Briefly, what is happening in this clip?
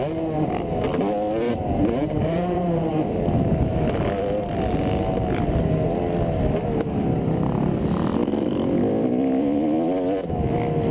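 Yamaha YZ250 two-stroke motocross engine at full race use, its pitch rising and dropping again and again as the rider accelerates and backs off around the track, heard close up from a camera mounted on the bike.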